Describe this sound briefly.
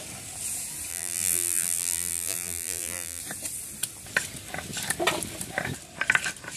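Vegetables frying in hot oil in a wok, with a steady sizzle.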